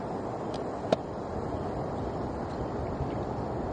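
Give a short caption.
Knife blade working at the shell of a freshwater river mussel.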